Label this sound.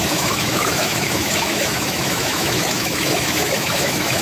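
running water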